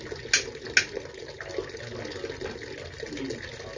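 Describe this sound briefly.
Knife blade clicking against a ceramic plate while slicing a nectarine.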